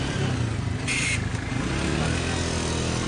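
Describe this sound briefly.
Motorcycle engine running close by.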